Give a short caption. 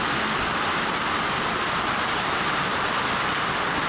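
Heavy thunderstorm downpour.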